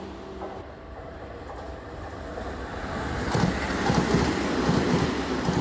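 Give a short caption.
Seibu 2000-series and 20000-series electric commuter trains passing through a station at speed.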